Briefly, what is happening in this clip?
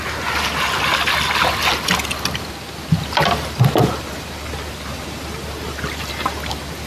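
Water lapping and trickling around a small wooden boat on a river, with scattered sharp knocks against the hull.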